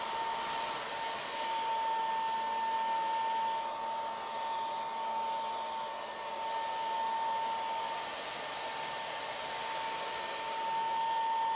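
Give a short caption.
Hand-held hair dryer running steadily, a rush of air with a steady whine, drying the crackle-finish coat on a ceramic piece.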